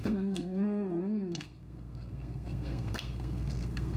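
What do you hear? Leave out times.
Close-miked chewing of spicy instant noodles.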